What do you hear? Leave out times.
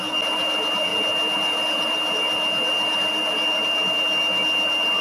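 Homemade LEGO double-acting piston engine running steadily: an even whirring rush of noise with a steady high-pitched whine held on one note.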